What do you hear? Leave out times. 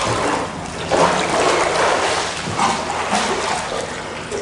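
A swimmer's strokes splashing and sloshing the water of a pool.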